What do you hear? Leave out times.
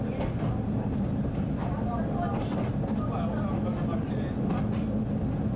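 Diesel railcar of the CP 9500 series heard from its front cab, its engine running with a steady drone as it rolls over station tracks and points with wheel clatter.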